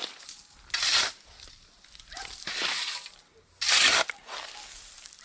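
A shovel scraping and scooping loose fill, three strokes about a second and a half apart.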